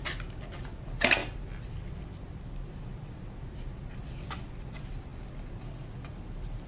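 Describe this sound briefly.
Scattered clicks and light handling noise of small plastic parts: an action camera in its clear plastic waterproof housing and its accessories being handled on a table.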